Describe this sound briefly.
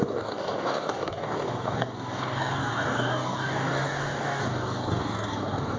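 Small single-cylinder-type ATV engine running steadily as it rolls slowly along a gravel drive.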